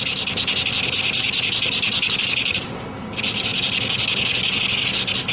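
Felt-tip marker scribbling on paper in rapid back-and-forth strokes as it shades in colour, with a short pause about halfway through before the strokes resume.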